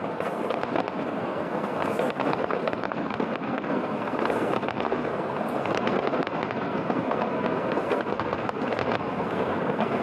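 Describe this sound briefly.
Aerial firework shells bursting in a dense, unbroken barrage of rapid bangs and crackles.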